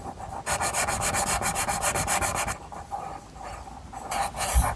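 Pencil graphite scratching across paper on a clipboard in quick, even strokes for about two seconds, then a shorter burst of strokes near the end.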